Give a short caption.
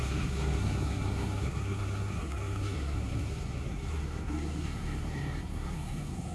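G-body car's engine and exhaust rumbling steadily at low speed as the car rolls slowly off, the sound easing a little as it pulls away.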